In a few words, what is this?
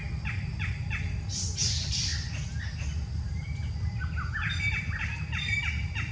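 animal calls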